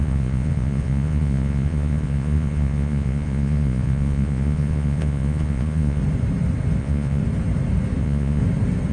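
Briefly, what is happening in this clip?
Cabin noise inside a Boeing 787-8 Dreamliner on approach: a steady, deep rumble of engine and airflow noise heard through the fuselage, with a faint steady whine above it.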